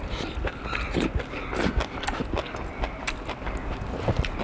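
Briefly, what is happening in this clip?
Eating sounds: chewing and mouth smacks, with irregular small clicks of a spoon and fingers against plates as rice and curry are mixed by hand.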